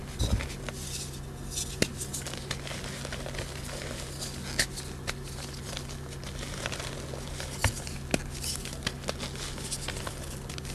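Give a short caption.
Reformed pressed gym chalk crushed and crumbled between the hands in loose chalk powder.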